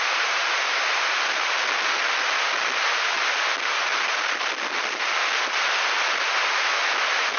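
Waterfall cascading down a steep rocky channel: a loud, steady rush of white water.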